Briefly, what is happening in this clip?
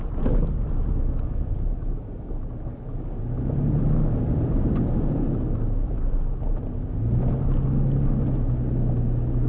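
Toyota FJ Cruiser's 4.0-litre V6 engine running at low trail speed, pulling harder in four spells as throttle is added.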